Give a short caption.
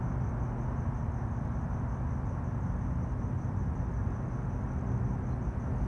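Crickets chirping steadily over a low outdoor rumble.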